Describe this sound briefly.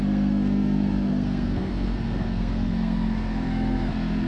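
Kawasaki KRX side-by-side's parallel-twin engine running steadily as it drives a dirt trail, its pitch rising and falling several times as the throttle comes on and off, heard from inside the open cab.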